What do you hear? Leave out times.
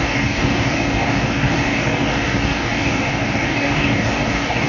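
Cabin noise of a Piper PA-28 Archer in flight: its four-cylinder Lycoming O-360 engine and propeller run with a steady drone under the rush of air over the airframe, during a descent on approach.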